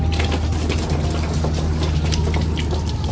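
A stream of water splashing and pattering onto a car's windshield and bodywork, with a steady low hum underneath.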